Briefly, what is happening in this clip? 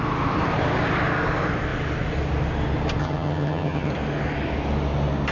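Car engine idling steadily, heard from inside the cabin.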